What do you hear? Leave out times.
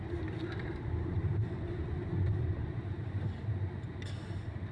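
Inside a moving car's cabin.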